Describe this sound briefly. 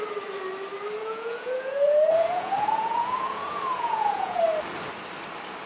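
Fire engine siren wailing in slow rises and falls, about two full cycles.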